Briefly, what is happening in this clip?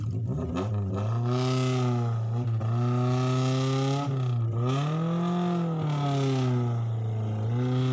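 Daihatsu Feroza 4x4's engine revving hard on a steep, rocky, muddy climb.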